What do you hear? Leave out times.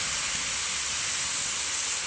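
Chopped pork sizzling as it fries in a metal wok, with a metal spatula scraping and clinking against the pan in several bouts of stirring.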